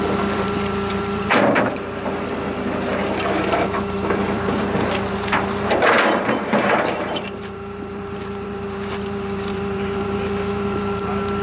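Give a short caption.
A vehicle engine running steadily.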